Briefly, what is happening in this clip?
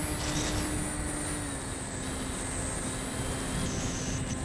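Radio-controlled model plane's motor and propeller heard from on board, a steady hum over rushing wind.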